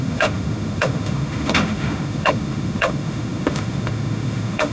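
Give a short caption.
A large knife hacking into a bamboo pole.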